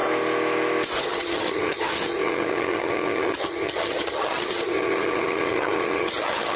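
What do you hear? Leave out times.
Pneumatic paint spray gun hissing as it sprays a car door.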